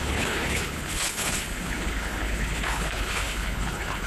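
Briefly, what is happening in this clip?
Protective plastic and foam wrapping being pulled off a bicycle frame: crinkling and rustling, with a handful of sharp clicks and taps as the frame is handled, over a steady low hum.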